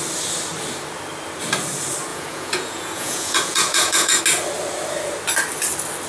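Plastic spoon clicking against the sides of a stainless steel bowl while stirring soup: a quick run of sharp clicks a little past the middle, then a few more near the end.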